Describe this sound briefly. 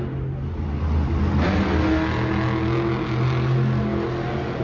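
Monster trucks' supercharged V8 engines revving hard while spinning donuts in dirt, the pitch repeatedly rising and falling as the throttle is worked.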